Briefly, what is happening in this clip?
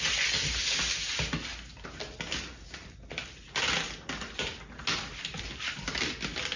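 Hands mixing rice and fish curry on steel platters: a scatter of small irregular clicks and scrapes of fingers and food against the metal.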